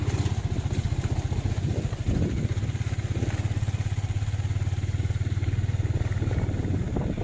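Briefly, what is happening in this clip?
A vehicle engine running steadily with a low drone, as on a ride.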